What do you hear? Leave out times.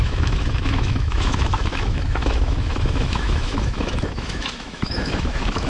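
Mountain bike riding down a rocky, leaf-strewn singletrack: tyres rolling and rattling over rock and dirt with the bike clattering, under a low rumble of wind on the microphone.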